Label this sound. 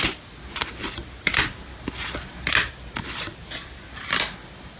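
trading cards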